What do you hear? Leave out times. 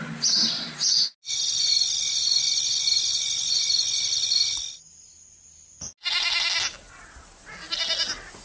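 Eurasian tree sparrows chirping.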